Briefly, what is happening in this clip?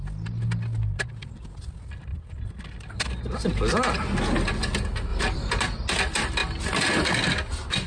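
Folding camp table being put together: its metal frame and slatted top clicking and rattling.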